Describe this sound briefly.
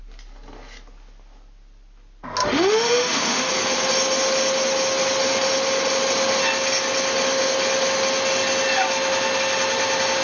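Bandsaw switched on, its motor spinning up quickly to a steady running hum with a clear whine.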